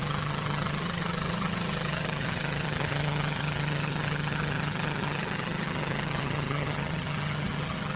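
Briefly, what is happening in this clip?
Heavy military truck's engine idling steadily, heard up close: a deep, even hum that doesn't change.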